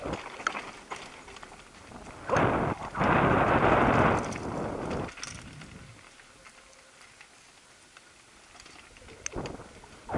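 Mountain bike rolling down a stony dirt trail, with tyres crunching over stones and the bike clattering and knocking. There are two loud rushes of noise, about two and a half seconds in and again near the end, with a quieter stretch between them.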